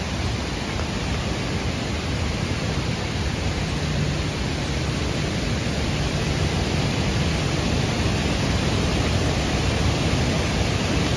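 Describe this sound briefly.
Flood-swollen creek and waterfall rushing: a steady noise of fast, muddy white water that slowly grows louder.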